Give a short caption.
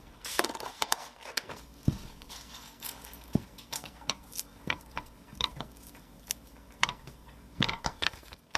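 Kitchen handling sounds as cherry tomatoes are picked from a plastic clamshell, stemmed and set into a wire-mesh strainer: many light clicks and taps with plastic crackling.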